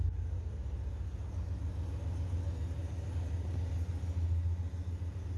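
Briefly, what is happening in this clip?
Air-cooled flat-four engine of a Volkswagen T1 bus idling steadily, with the air conditioning running.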